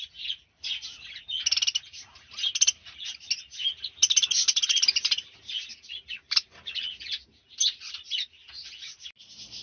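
Budgerigars chattering, a dense run of quick chirps and warbles that is loudest about halfway through. The chirping fades about nine seconds in, giving way to a faint low rumble.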